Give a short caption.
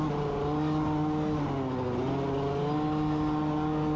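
Small youth dirt bike engine heard close up from on the bike, running hard with the pitch repeatedly dropping and climbing again as the throttle is rolled off and opened back up.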